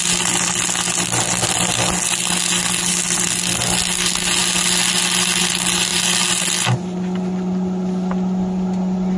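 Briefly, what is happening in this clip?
Stick-welding arc from a Lincoln AC-225 AC welder crackling steadily as a bead is run on the steel plow mounting bracket.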